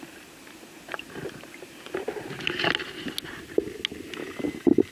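Lake water sloshing and splashing around a wading detectorist, with scattered small clicks and knocks and a cluster of louder splashes near the end.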